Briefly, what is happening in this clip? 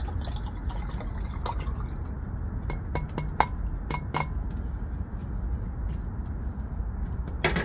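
Liquid poured from a glass bottle into a small metal kettle.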